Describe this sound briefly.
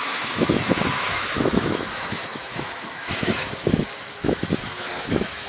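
ALZRC 450-size electric RC helicopter flying aerobatics overhead: a high motor and rotor whine that wavers up and down in pitch and swells and fades as it manoeuvres, over irregular low thumps.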